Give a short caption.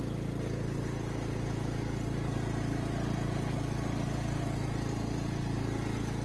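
Cub Cadet XT1 42-inch lawn tractor's engine running steadily at full throttle with the mower blades engaged as the tractor drives across the lawn.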